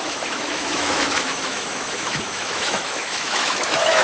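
Asian elephants bathing and swimming in a river: steady sloshing and splashing of water.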